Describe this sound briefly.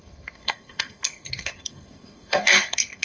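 Hard plastic parts of a toy train engine being handled and pried apart: scattered sharp clicks and knocks.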